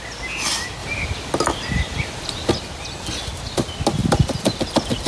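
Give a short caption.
Wooden boards knocking and scraping against a plywood concrete form: scattered knocks.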